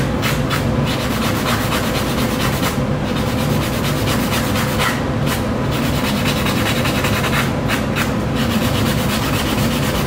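Nail buffer block rubbing back and forth over a dip-powder nail, a steady fine scratchy rubbing of quick short strokes as the surface is smoothed.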